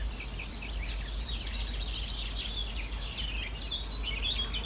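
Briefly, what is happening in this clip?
Several songbirds singing at once: many short, high chirps and trills overlapping throughout, over a low steady rumble of breeze.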